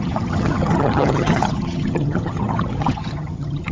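Kayak paddle working the water: soft, irregular splashes and drips as the blades dip and lift.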